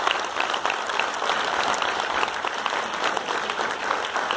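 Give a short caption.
Audience applauding, breaking out all at once and keeping up a steady, dense clapping.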